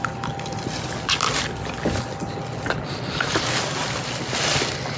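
A person biting into a piece of crispy fried food and chewing it, with one sharp crunch about one and a half seconds in and a few softer clicks of chewing after.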